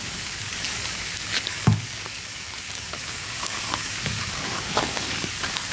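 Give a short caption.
Food sizzling on a tabletop grill plate, a steady hiss broken by many short crackles and clicks from the food being handled and eaten.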